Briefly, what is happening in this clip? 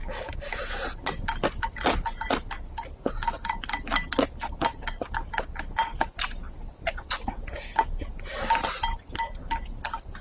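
Wooden chopsticks clicking and scraping against a ceramic rice bowl as fried rice is pushed into the mouth, with close chewing. The taps come fast and irregularly, with a few short rushing scrapes as rice is shovelled from the bowl's rim.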